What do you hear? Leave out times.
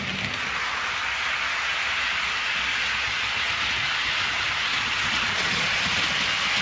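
HO scale model train rolling along sectional track: the small metal wheels on the rails and joints make a steady rushing clatter.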